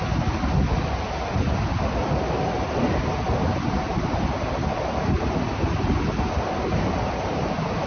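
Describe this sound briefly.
Steady rushing airflow from a large floor fan buffeting the microphone, with a faint steady hum underneath.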